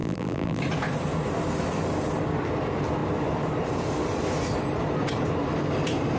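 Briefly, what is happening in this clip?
Kyoto Tango Railway diesel railcar heard from inside the passenger cabin while under way.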